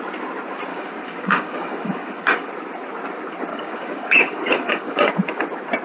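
Several sharp clicks and light taps over faint room hiss: two single clicks about a second apart, then a quick run of six or so clicks near the end.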